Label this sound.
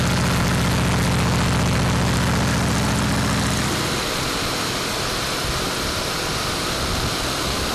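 motorcycle exhaust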